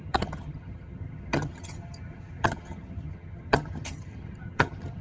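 Boot heels of goose-stepping honour guards striking granite paving in unison: a sharp crack about once a second, five times, over a steady low background rumble.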